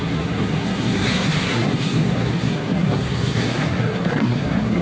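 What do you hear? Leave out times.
Rain pattering on a car's windshield and body, heard from inside the cabin as scattered sharp ticks over the steady hum of the car driving on a wet road.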